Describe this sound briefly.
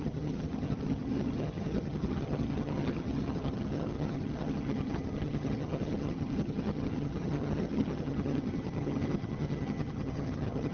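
Helicopter's turbine engine and main rotor running steadily in a hover, heard from the open cabin door, with an even low drone.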